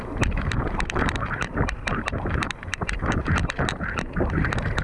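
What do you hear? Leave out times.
Mountain bike being ridden over rough ground, rattling and clicking continually over a constant rushing noise.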